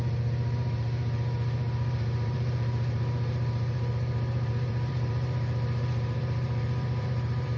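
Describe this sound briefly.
EMD SD40-2 locomotive's 16-cylinder 645E3 two-stroke diesel prime mover running steadily at full throttle (run 8) under load during a load test, its power dumped into the dynamic brake grids. The sound is a steady, unchanging drone.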